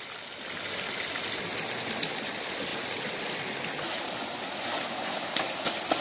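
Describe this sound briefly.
Shallow rocky mountain stream rushing steadily over stones and small rapids.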